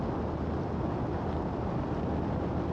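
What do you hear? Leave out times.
Wind rushing over an action camera's microphone on a road bike descending at speed, a steady noisy rush that builds as the bike speeds up past 40 mph.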